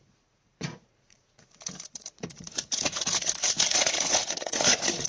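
A foil trading-card pack being torn open and crinkled by hand. There is a single click about half a second in, then a dense crackling rustle from about one and a half seconds in that is loudest over the last half.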